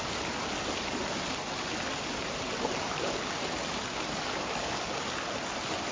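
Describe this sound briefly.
Steady rushing water, an even unbroken hiss.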